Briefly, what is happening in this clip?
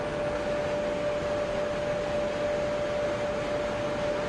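Gas-fired crucible furnace burning at full fire.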